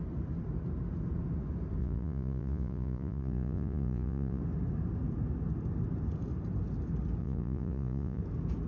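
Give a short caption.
Steady cabin noise of an Airbus A321neo in flight: a constant low rumble of engines and airflow heard from inside the economy cabin, with a few faint ticks.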